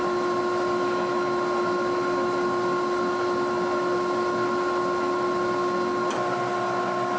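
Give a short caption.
A steady hum made of several held tones.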